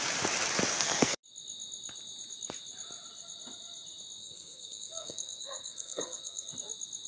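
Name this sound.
water and insects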